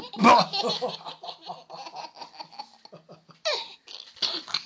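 Baby laughing: a run of quick, pulsing laughs over the first few seconds, loudest about half a second in, then two short laughs near the end.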